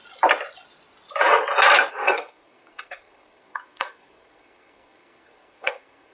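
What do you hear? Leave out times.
Irregular clattering, knocking and scraping of a hinged nonstick hot sandwich maker being handled: plates and handles knocking as it is opened and closed, and butter in its paper wrapper rubbed over the hot plates.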